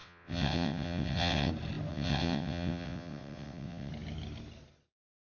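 Car engine revving in three quick surges, then running on more steadily before cutting off abruptly.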